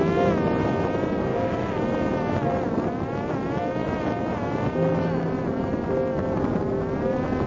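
Electric motor and propeller of a Parrot Disco fixed-wing drone whining in flight, the pitch dipping and climbing back several times as the power changes. Wind rushes steadily underneath.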